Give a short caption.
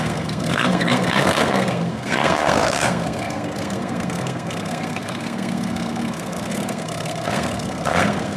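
Car engines revving loudly with the pitch swinging up and down.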